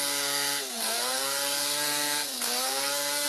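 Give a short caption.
Chainsaw ripping a bangkirai hardwood log lengthwise along the grain, the engine running under load.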